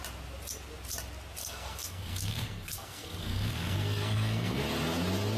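Scissors snipping white stalks into a mortar in quick cuts about twice a second. About halfway through, a vehicle engine revs up and accelerates, rising in pitch and becoming louder than the snips.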